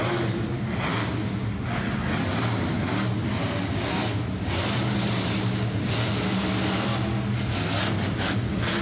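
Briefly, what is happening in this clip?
Monster truck engine revving hard and repeatedly, its pitch climbing and falling with each throttle stab.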